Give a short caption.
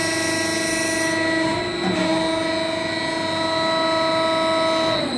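Hydraulic pump and Siemens inverter-driven main motor of a 110-ton CNC press brake whining through a bending stroke.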